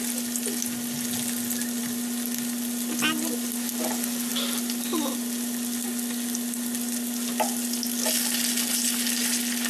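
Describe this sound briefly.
Skinless longganisa sausages sizzling as they fry in oil in a nonstick pan, with a fork now and then tapping and scraping the pan as they are turned. A steady low hum runs underneath.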